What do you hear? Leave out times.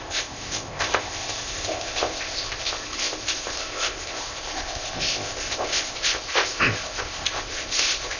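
Whiteboard being wiped clean by hand, a run of short rubbing strokes across the board.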